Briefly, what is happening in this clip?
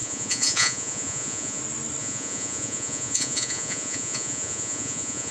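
Steady high-pitched trilling of crickets.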